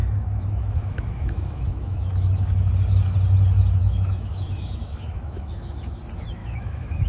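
Steady low rumble, strongest in the first half and fading about halfway through, with faint bird chirps near the end. Under it, a few soft clicks from a dog chewing a rawhide chew.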